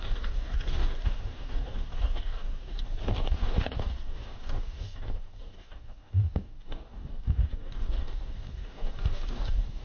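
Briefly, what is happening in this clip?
Mountain bike riding fast down a rocky dirt trail: wind rumbling on the microphone, tyre noise, and many sharp knocks and rattles as the bike hits rocks.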